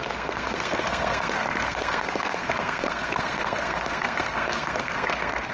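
Audience applauding, many hands clapping at once; it breaks out suddenly and keeps up steadily.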